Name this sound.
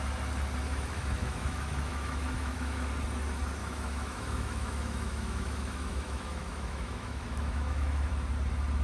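car engine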